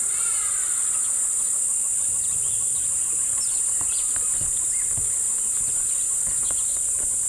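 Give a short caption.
Steady, high-pitched drone of insects in the bush.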